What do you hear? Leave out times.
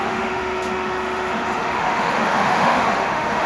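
Highway traffic heard from above.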